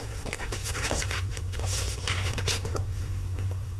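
Paper pages of a storybook rustling and flapping as the book is picked up and opened out: a string of irregular soft crackles and taps, with one sharper tick near the end, over a low steady hum.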